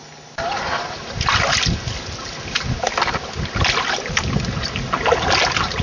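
Canoe paddles dipping and splashing in river water as the canoe is paddled along, with wind rumbling on the microphone. The sound starts abruptly about half a second in, after a quiet moment.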